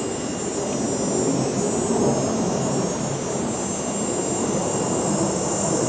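Steady low rumble of distant engine noise, with a high, even insect drone above it.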